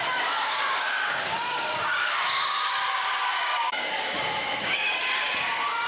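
Volleyball match sound in a gym: players' and spectators' shouts and calls overlapping, with a few sharp thuds of the ball being hit.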